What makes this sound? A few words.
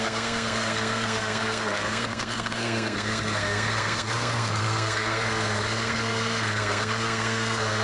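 edger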